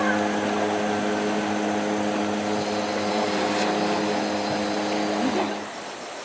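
Small engine running steadily with an even hum, which stops about six seconds in. A light splash comes about four seconds in as a thrown cast net lands on the river.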